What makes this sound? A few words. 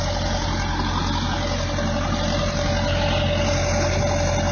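engine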